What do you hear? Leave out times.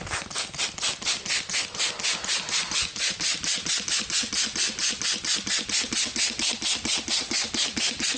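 Hands massaging a head.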